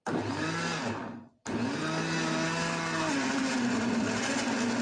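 Countertop blender runs for about a second, cuts off, then starts again and keeps running, its motor note dropping a little about three seconds in. It is blending a thick smoothie of raw komatsuna, carrot and banana with milk and yogurt.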